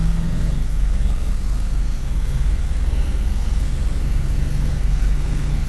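Steady low engine and road rumble of a car moving slowly, heard inside its cabin.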